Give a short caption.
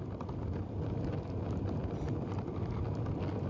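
Skateboard with Powell Dragon Formula urethane wheels rolling over rough, coarse asphalt: a steady gritty rumble that builds slowly.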